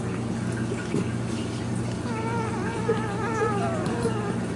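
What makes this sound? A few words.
puppy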